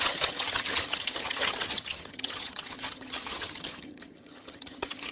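Small plastic bags of diamond-painting rhinestones crinkling as they are handled, with a brief lull about four seconds in.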